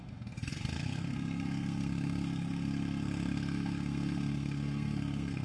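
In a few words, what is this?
outboard motor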